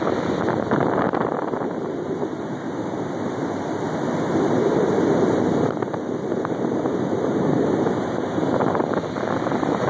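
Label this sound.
wind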